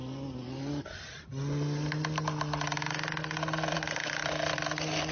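Plastic toy dump truck moved through sand: a dense gritty crackling of sand and plastic starts about one and a half seconds in, over a steady low hum.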